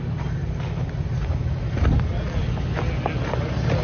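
A vehicle's engine running with a steady low rumble, and a single thump about halfway through.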